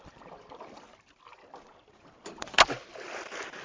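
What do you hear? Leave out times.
Irregular splashing and sloshing of stream water.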